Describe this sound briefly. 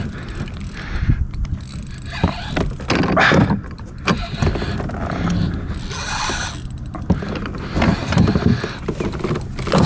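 Fishing reel being cranked while a fish pulls on a bent rod, with irregular knocks and scrapes of handling.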